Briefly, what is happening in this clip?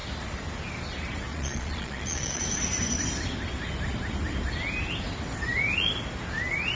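Shallow forest stream flowing steadily over its bed, with small birds chirping over it.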